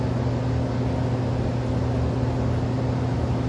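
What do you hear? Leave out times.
Steady low hum with an even hiss under it, unchanging throughout: background room tone with no distinct events.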